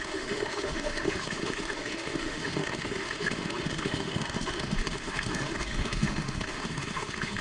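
Water pouring steadily from the tap of a plastic storage tank into a stainless steel bowl, a continuous splashing stream filling the bowl.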